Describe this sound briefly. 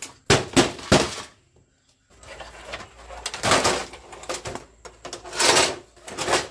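Scraping, knocking and clatter of a smart TV being taken apart by hand.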